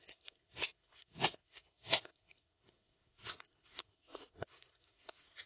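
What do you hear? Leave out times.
Hands squeezing and pressing glossy slime, giving off a quick, irregular run of sharp clicks and pops, broken by a couple of short pauses.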